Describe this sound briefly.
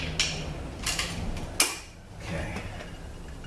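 Steel tools clicking, clinking and scraping against a heavy snap ring and the transmission case as the ring is pried out of a Ford 4F50N automatic transaxle case.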